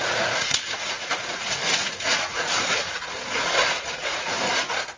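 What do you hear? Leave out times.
Inflated Qualatex latex balloons being twisted and squeezed by hand, the latex rubbing against itself and the fingers in a steady run of scrapes as pinch twists are made.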